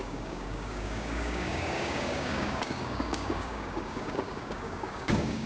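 A low steady rumble, then one sharp slam about four and a half seconds in: the bonnet of a BMW 320 being shut.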